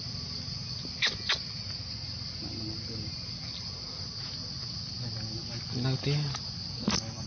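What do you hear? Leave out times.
Steady high-pitched insect chorus.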